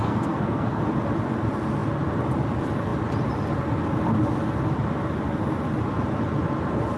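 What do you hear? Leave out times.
Steady road noise of a car driving at highway speed, heard from inside the cabin: a low rumble of tyres and engine.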